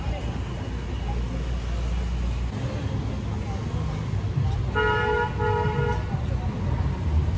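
Road traffic running close by with a steady low rumble, and a vehicle horn honking twice in quick succession a little after four and a half seconds in.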